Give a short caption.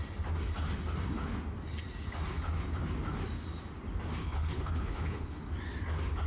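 Freight train of tank wagons rolling past: a steady loud rumble of steel wheels on the rails, with continuous clattering over the rail joints.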